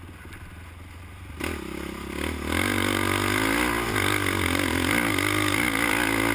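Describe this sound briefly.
Sport quad ATV engine running hard over a dirt track, its revs rising and falling with the throttle.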